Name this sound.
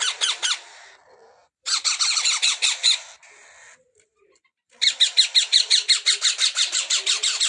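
parrot chicks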